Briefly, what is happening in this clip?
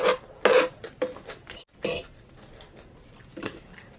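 Cutlery clinking and scraping against a dish of noodles during close-miked eating, with chewing sounds between. There are many short clicks.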